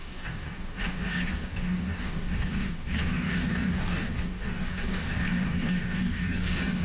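Wind buffeting an exposed microphone: a low, unsteady rumble, with a few faint, brief higher sounds through it.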